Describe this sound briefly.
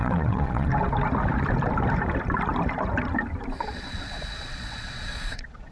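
Scuba diver breathing through a regulator underwater: short hissing inhalations through the demand valve alternate with long gurgling rushes of exhaled bubbles, about four slow breaths.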